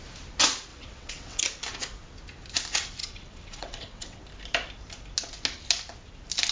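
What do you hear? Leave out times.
Thin plastic from a cut 2-liter soda bottle crackling and clicking irregularly as it is handled and pressed together while the two cut fins are taped at the join.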